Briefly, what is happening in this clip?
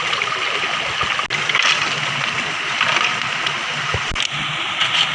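Steady rush of a shallow stream, with scattered sharp snaps and knocks of dry sticks being broken and stacked on rock.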